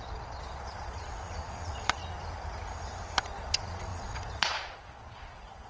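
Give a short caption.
Wind rumbling on the microphone over an open field.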